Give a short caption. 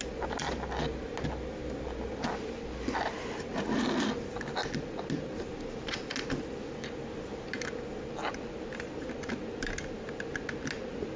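Plastic LEGO bricks clicking and snapping as pieces are handled and pressed onto a model train tender car: irregular sharp clicks throughout.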